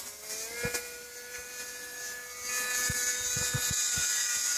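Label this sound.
model airplane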